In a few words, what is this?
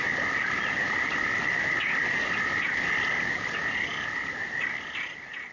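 frogs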